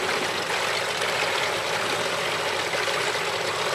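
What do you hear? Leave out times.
Water sloshing and trickling around small boats being launched in shallow water.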